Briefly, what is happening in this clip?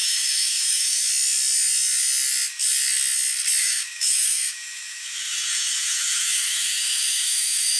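Lathe tool cutting into the face of a spinning wooden blank on a wood lathe: a steady, high scraping of wood being sheared away, with a few brief breaks.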